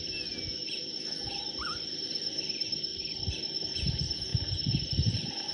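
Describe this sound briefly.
Outdoor field sound of insects shrilling steadily at a high pitch.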